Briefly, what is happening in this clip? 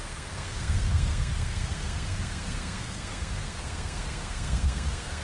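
Thunderstorm: steady heavy rain hissing.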